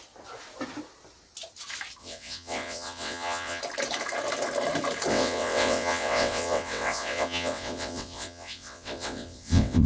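Water running out of the hot-water heating pipework, a hiss that builds over a few seconds, holds, then fades. Two heavy knocks follow about nine and a half seconds in.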